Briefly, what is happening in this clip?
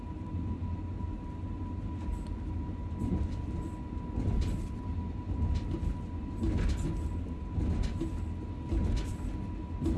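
Passenger train running on rails, heard from the driver's cab: a continuous low rolling rumble with scattered knocks, and a thin steady high tone throughout.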